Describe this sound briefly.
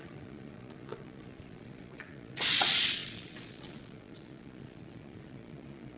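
High-frequency blister welding machine running with a steady low hum, with three hissing bursts of air from its press.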